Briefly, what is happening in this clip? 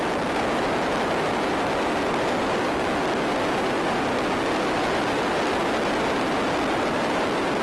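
Loud, steady in-flight noise picked up by a camera riding on a SkyCruise 2400 RC motor glider: a dense rush of air and airframe noise with no clear pitch.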